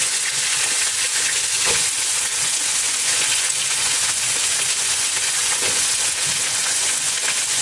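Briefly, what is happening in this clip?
Sliced courgettes and onions frying in oil in a large pot: a steady sizzle, with the occasional light knock of a wooden spoon stirring.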